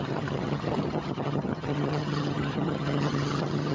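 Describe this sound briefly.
Motorcycle engine running steadily while riding in traffic, mixed with a haze of wind and road noise, heard through a helmet-mounted phone's microphone.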